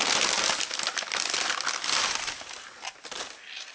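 Aluminium foil takeout bowl crinkling and crackling as it is handled and lifted, dying down near the end.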